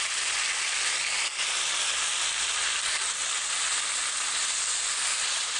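Yogurt-marinated chicken pieces sizzling steadily as they fry in hot oil in a kadhai over a high flame.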